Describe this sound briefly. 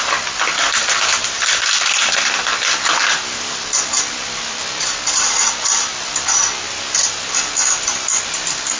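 Irregular small metallic clicks, clinks and handling noise as washers and nuts are fitted onto the threaded rods of an HHO generator's metal plate stack.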